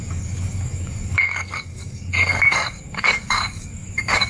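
Stone pestle grinding tempe and lemongrass paste in a stone mortar (cobek): a low rubbing scrape, broken from about one and a half seconds in by several sharp, ringing clinks of stone knocking on stone.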